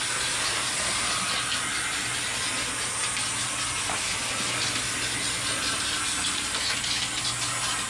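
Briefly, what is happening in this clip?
OO gauge model shunter running on the track under power: a steady whirring hiss from its small electric motor and wheels, with light clicks over the rail joints.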